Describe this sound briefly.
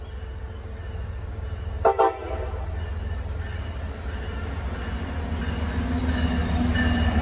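MBTA commuter train's diesel locomotive approaching.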